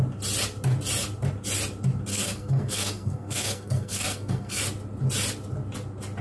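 Vegetable peeler scraping down a raw carrot in quick repeated strokes, about two a second, each a short rasping scrape; the strokes stop near the end.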